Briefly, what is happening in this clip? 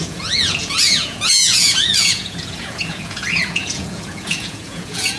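Birds squawking.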